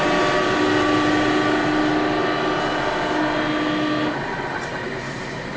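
Onboard running sound of a Sendai City Subway 1000N series train: a steady whine of several held tones over rolling noise, which drops in level about four seconds in.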